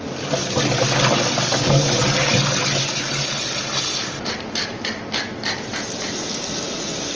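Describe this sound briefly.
Kitchen work.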